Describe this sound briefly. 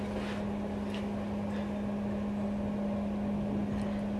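A steady low mechanical hum, a single unchanging tone over a faint hiss.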